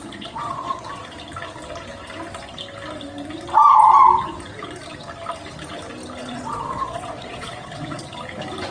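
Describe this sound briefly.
Water trickling and splashing steadily.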